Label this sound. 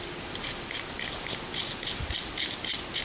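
fan on bolt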